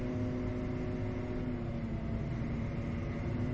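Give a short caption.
Tractor engine running, heard from inside its cab.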